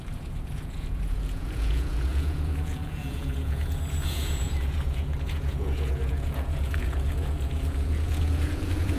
Train arrival and departure in winter.